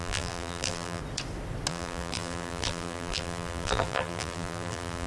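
Footsteps clicking on a hard floor, about two steps a second, with a quick group of clicks near the end.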